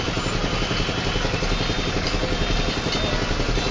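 An engine idling steadily, with a fast, even chugging, over busy street noise.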